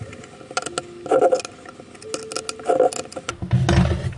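A hex key turning a screw into a 3D-printed plastic fan cover: short creaks about every one and a half seconds as the screw threads in. Near the end comes a lower, duller rumble as the plastic body is handled.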